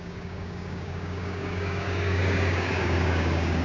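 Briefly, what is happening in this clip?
Steady low engine hum.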